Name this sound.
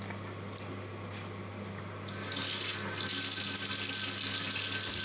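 water tap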